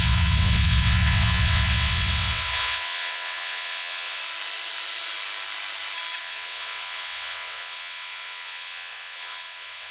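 A low steady hum that fades and cuts off about two and a half seconds in, leaving a faint hiss that dies away toward near silence.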